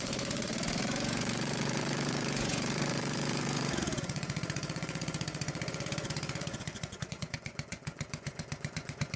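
Small gas engine on a homemade log splitter running after being brought back to life from sitting unused. It runs fast and steady for about four seconds, then drops to a slower, uneven run, its separate firing beats spacing out toward the end.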